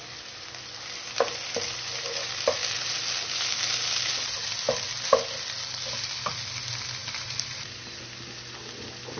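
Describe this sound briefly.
Sliced onions and green chili paste sizzling in oil in a nonstick pan while a wooden spatula stirs them, knocking against the pan now and then.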